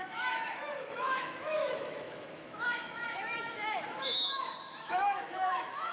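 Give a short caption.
Several voices of players, coaches and spectators shouting and calling across an indoor pool during a water polo game.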